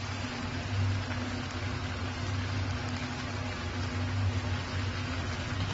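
Rendang spice sauce simmering in a wok over a gas flame, bubbling and sizzling steadily, with a low steady hum underneath.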